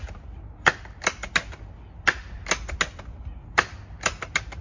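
Seneca Dragonfly MK2 .22 multi-pump pneumatic air rifle being pumped: its pump lever swings open and shut about three times, each stroke a cluster of sharp mechanical clicks, about every second and a half, as air is pumped into the rifle's cylinder.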